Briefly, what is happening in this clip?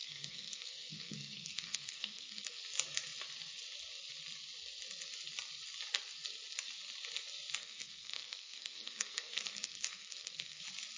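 Jelly pudding cubes sizzling and crackling on a hot waffle iron's plates: a dense hiss full of small pops.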